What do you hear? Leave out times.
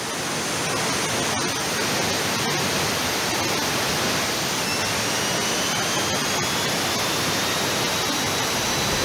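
Compressed-air blow gun hissing steadily as it blows into a metal cone on a screwdriver.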